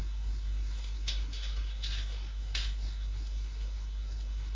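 A handful of faint, irregular clicks from a computer mouse and keyboard over a steady low hum.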